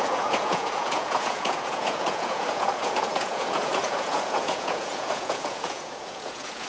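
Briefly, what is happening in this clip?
White Pass & Yukon Route narrow-gauge train running on the track, its wheels clicking over the rail joints.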